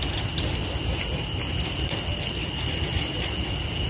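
Crickets chirping at night: a steady high trill with a rapid, evenly spaced chirp above it, over a low rumble.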